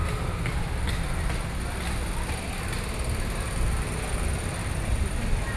Dayu St., Hualien City - walking in the Street
walking in the Street, Various shops voices, Tourists, Traffic Sound